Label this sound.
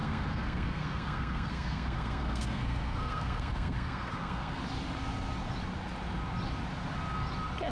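heavy vehicle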